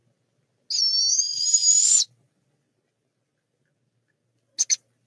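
Barred owl owlet giving its high, raspy hissing screech, the begging call of nestlings, about a second and a half long with a slight upward lift at the end. About four and a half seconds in come two very short, sharp sounds in quick succession.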